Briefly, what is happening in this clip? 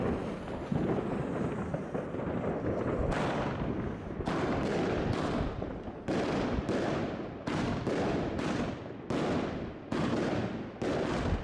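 Magnum WCKD SIX 'KA'A' consumer firework cake (20 shots from 25 mm tubes) going off.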